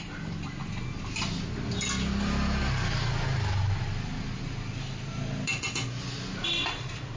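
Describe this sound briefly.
A metal spatula and ladle clink and scrape against a steel plate and a metal kadai as fried dhoka pieces are pushed into a simmering curry and stirred, with several sharp knocks on the pan. A low steady hum runs underneath.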